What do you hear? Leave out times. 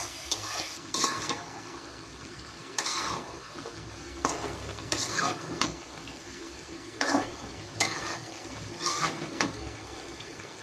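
Spatula stirring and scraping in a metal pot of frying curry. Irregular sharp scrapes and knocks sound over a steady sizzle.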